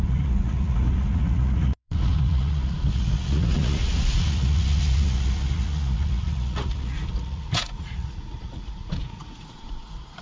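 Car running, heard from inside the cabin with a side window open: a steady low rumble that dies away over the second half. It cuts out for an instant about two seconds in, and a sharp click comes about eight seconds in.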